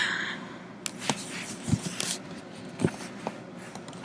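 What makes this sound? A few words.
handling noise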